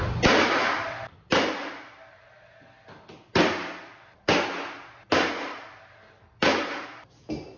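Paslode cordless gas-powered finish nailer firing nails through door casing into the jamb: about eight sharp shots at uneven intervals, each with a brief ringing tail.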